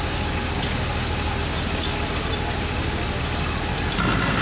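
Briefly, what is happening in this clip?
Boat engine running steadily with a low hum.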